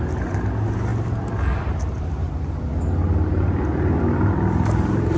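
Low steady rumble of road traffic, swelling somewhat in the second half.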